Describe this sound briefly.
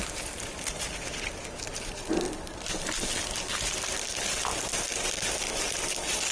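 Blocks of dyed gym chalk being pressed and crumbled by hand: a run of dry crunching and crackling as the chalk gives way, with irregular sharper cracks as chunks break.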